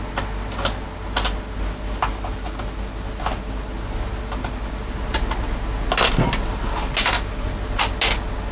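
Light clicks and taps of small screws being pulled out of a multitool's plastic casing and set down, with the tool handled on the bench; several sharper clicks come from about five and a half seconds in.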